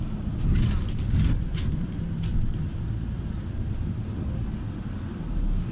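Steady low engine and road rumble heard inside a moving double-decker bus, with a few brief rattles in the first couple of seconds and a deeper rumble building near the end.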